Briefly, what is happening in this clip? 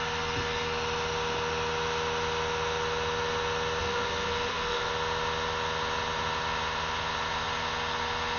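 Bedini motor built from a mini window motor running steadily, a constant electric hum and whine made of several fixed tones as its circuit pulses the coil.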